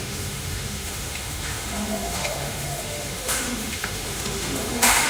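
Meat and seafood sizzling on a Korean barbecue grill pan, a steady crackling hiss, with a few short clicks and taps over it, the loudest near the end.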